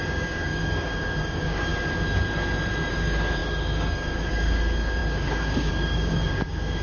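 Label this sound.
machine hum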